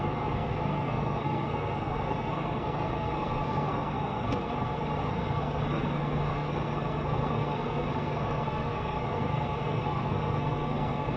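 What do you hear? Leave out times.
Old turret lathe running under power, turning a metal spindle, with a steady machine hum and whine.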